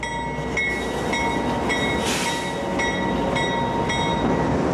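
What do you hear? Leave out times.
CSX diesel freight locomotive horn sounding the grade-crossing signal: long, long, short.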